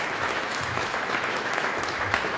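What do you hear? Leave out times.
Audience applauding a finished talk.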